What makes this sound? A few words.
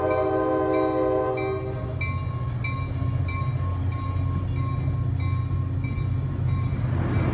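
train horn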